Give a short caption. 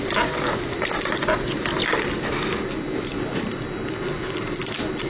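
Plastic packaging crackling and clicking as a Nokia BL-5K phone battery is worked out of its moulded plastic tray and handled.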